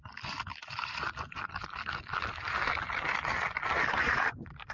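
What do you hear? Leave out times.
Tall wet grass brushing and scraping against the camera as it pushes through, a loud continuous rustle.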